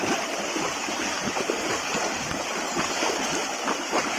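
Bullocks wading through a shallow stream, their hooves churning the water in a steady run of small splashes over the flow.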